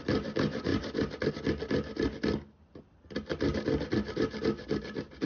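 A cucumber being grated on a flat handheld metal grater, in quick back-and-forth strokes at about five a second. The strokes break off for under a second about two and a half seconds in.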